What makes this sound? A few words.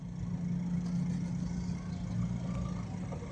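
vehicle engine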